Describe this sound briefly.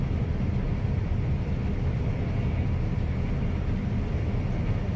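John Deere combine harvester running, heard from inside its cab: a loud, steady low drone of engine and machinery.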